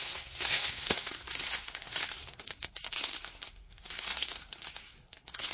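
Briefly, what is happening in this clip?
Thin plastic packaging of a diamond painting kit crinkling as small sealed bags of resin drills are picked up, shuffled and sorted by hand, in uneven bursts with a couple of brief pauses.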